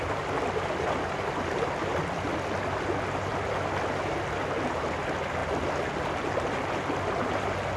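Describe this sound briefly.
Shallow trout stream rushing and splashing over rocks in a riffle, a steady, even flow of water.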